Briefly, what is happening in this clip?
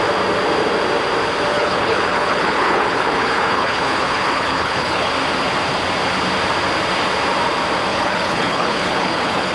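Steady rumble and rushing noise of a car moving slowly, heard from inside, with a faint steady high tone running under it.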